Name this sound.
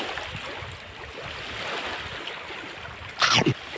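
waves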